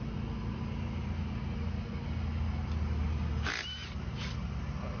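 Steady low rumble of a running engine, swelling slightly near the middle, with a sharp knock about two thirds of the way through and a lighter one shortly after.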